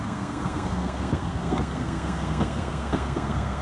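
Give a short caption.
High Speed Train running slowly into the platform.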